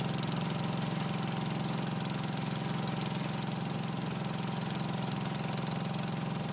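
Economy Power King 1314 garden tractor's engine running steadily under load as the tractor pushes snow with its front plow.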